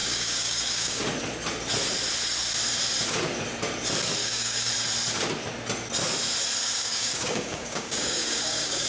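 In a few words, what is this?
factory machine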